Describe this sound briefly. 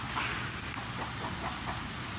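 Chickens clucking.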